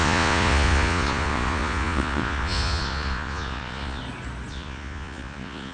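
Motor vehicle engine rumble, a steady low hum loud at first and fading away over about four seconds, as of a vehicle passing and moving off.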